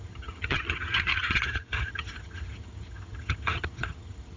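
Handling noise from a small action camera being set down on a dirt trailside: a sharp knock, then a cluster of scraping and knocking, and a few lighter knocks later on.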